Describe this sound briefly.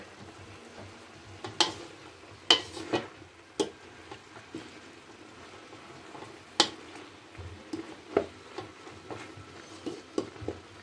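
A cooking utensil stirring chicken pieces in a metal wok of simmering sauce, knocking and scraping irregularly against the pan.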